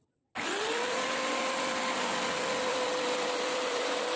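A handheld electric power tool starts abruptly about half a second in and runs at a steady high speed with a constant whine.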